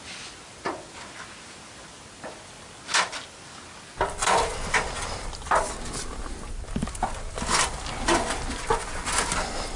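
Boots and hands knocking on the rungs of a metal ladder as a climber goes up it: a few faint, scattered knocks for about four seconds, then close, frequent clanks and scuffs against the ladder and the rock.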